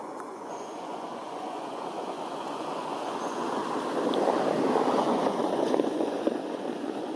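A vehicle passing by: a steady rushing noise that grows louder to a peak about halfway through, then fades away.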